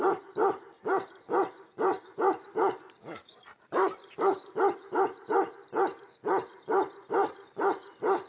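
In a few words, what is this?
dog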